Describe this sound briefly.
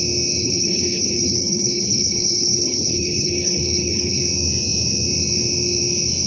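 Industrial machinery running.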